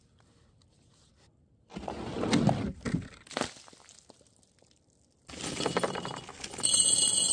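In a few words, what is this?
glass bottle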